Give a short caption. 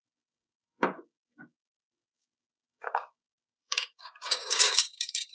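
Kitchen utensils clinking and knocking against a glass mixing bowl as a ring of plastic measuring spoons is handled: a string of separate knocks.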